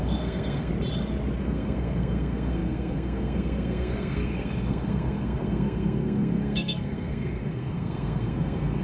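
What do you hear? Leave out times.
Steady low rumble of a moving vehicle and the surrounding city traffic of cars and motor scooters.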